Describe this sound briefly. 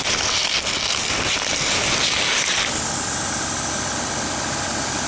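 Nylon mesh netting rustling and crinkling as it is wrapped and pulled tight over a metal spoon lure.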